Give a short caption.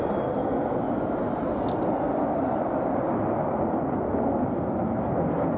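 Eurofighter Typhoon jet in flight, its twin Eurojet EJ200 turbofans giving loud, steady jet noise with most of its weight low down.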